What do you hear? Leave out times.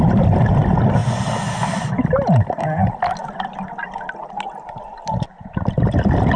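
Scuba diver breathing through a regulator underwater.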